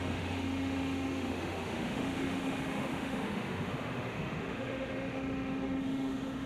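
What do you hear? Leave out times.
Steady drone of fairground ride machinery running, with a constant low hum under a broad mechanical rush.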